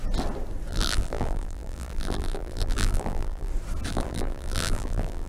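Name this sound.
clothing rustle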